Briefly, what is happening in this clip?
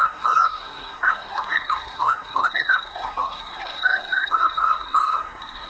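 Birds calling outdoors: a busy run of short chirps and whistles that rise and fall, over a steady thin high tone.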